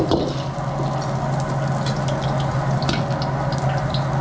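Sliced meat sizzling and crackling in a wok, stirred with a metal ladle that scrapes the wok loudly right at the start, over the steady hum and roar of a restaurant wok range.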